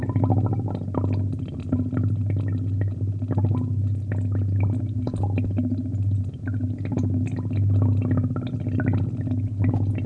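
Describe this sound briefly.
Steady low hum under frequent small clicks of a computer mouse and keyboard.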